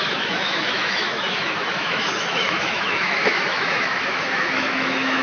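A chorus of many small birds singing at once over a steady background hiss; a low steady hum joins near the end.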